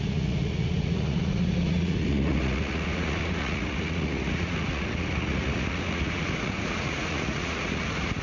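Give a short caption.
Small floatplane's piston engine and propeller droning steadily in flight, with wind rushing past.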